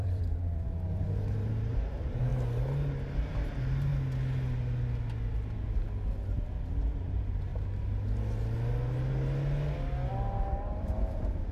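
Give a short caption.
Mazda Miata's four-cylinder engine, heard from inside the cabin, accelerating hard on an autocross course.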